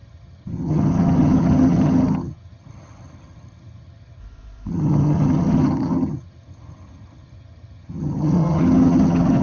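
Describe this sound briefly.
Loud, regular snoring from someone asleep.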